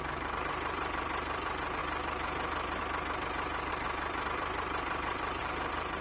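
Tractor engine running steadily at idle with a fast, even knock, fading out near the end.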